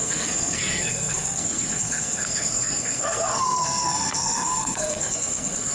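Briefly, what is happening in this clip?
Steady, high-pitched chorus of insects shrilling without a break.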